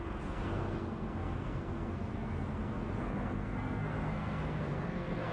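Road traffic passing close by: the steady engine noise and tyre rush of cars and motorcycles going along the street.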